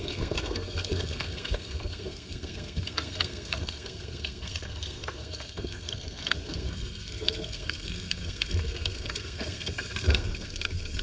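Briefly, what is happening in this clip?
Underwater sound at a GoPro hanging on a line beside a pier piling: a low rumble of moving water with steady, scattered crackling clicks.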